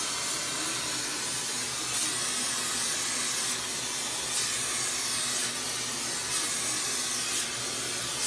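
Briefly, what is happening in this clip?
Gas-oxygen hand torch hissing steadily as its flame heats a glass bulb on a glass lathe.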